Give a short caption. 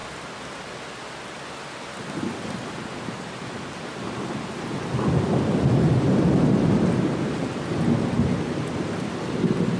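Heavy rain falling steadily.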